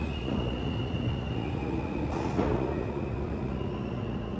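New York City subway train moving through an underground station, a steady rumble with its wheels squealing in high tones that shift up and down in pitch. A brief sharp noise cuts through about halfway through.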